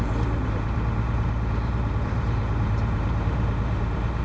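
Boat engine running steadily, heard from on board: a constant low drone that neither rises nor falls.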